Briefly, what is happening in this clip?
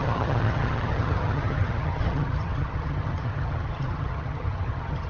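Wind rumbling steadily on the microphone of a bicycle-mounted camera, mixed with the bicycle's road noise and street traffic.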